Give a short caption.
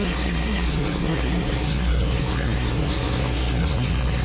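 Steady electrical hum, a stack of low tones over an even hiss: the background noise of the recording, with no other sound.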